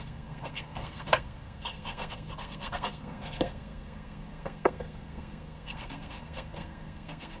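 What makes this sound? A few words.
paintbrush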